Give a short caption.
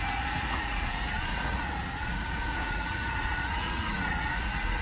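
A four-wheel-drive rescue vehicle's engine running steadily in the snow.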